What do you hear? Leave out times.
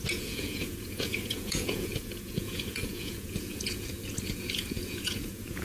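Close-up eating sounds of seblak soup: a metal spoon clicking against a ceramic bowl at scattered moments, with sipping of the hot broth and soft chewing.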